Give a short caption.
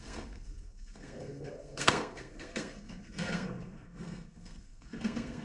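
Room sounds of a few light knocks and clatters.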